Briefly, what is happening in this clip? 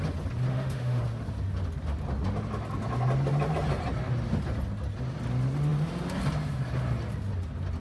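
Mitsubishi Lancer Evolution III rally car's turbocharged four-cylinder engine heard from inside the cabin, revving up and dropping back again and again as it is driven hard through gear changes and corners.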